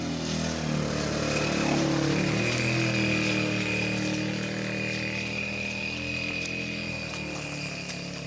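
A small engine running, its pitch wavering over a steady high whine; loudest about two seconds in, then slowly fading.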